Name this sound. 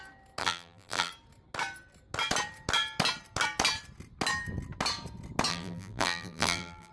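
gunshots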